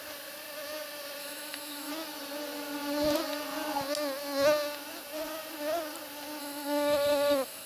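A mosquito whining close to the microphone: a steady buzz that wavers in pitch and swells louder several times as it passes near, then cuts off suddenly near the end. One sharp click about four seconds in.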